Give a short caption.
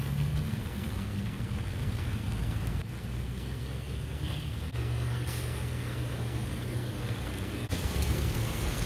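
Vehicles driving through a flooded street in heavy rain.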